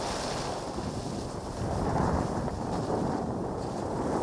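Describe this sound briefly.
Wind buffeting the microphone while skiing downhill.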